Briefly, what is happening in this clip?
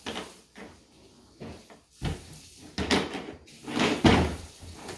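Hollow plastic knocks and clatters from a baby crawling over and banging on plastic playpen panels lying on the floor: an irregular series of separate bumps.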